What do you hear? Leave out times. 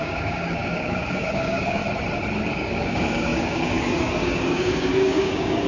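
Electric commuter train pulling into the platform and braking to a stop, with steady rolling noise and motor whine that shifts in pitch as it slows.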